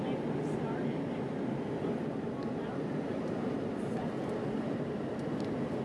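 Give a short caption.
Steady jet airliner cabin noise, the engines and rushing airflow heard from a window seat during the descent.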